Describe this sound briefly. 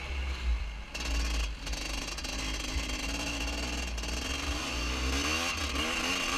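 Vintage motocross motorcycle engine revving hard and easing off again and again, its pitch climbing and falling several times, with wind rumbling on the microphone.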